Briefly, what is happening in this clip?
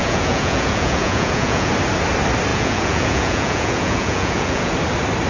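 Loud, steady rush of a fast, churning glacial river running through rapids.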